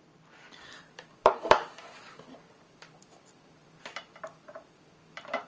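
Cylindrical 18650 lithium-ion cells and multimeter test probes being handled on a tabletop as the probes are pressed to the cell ends: two sharp clicks about one and a half seconds in, the loudest sounds, then a few lighter taps and clicks toward the end.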